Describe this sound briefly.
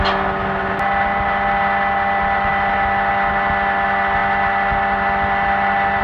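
Citroën helicopter's engine and rotor running steadily in flight, a continuous drone made of several steady tones.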